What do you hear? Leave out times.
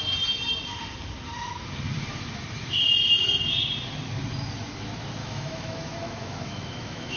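Street traffic with a steady low hum of passing vehicles. A few short, high-pitched tones cut in over it.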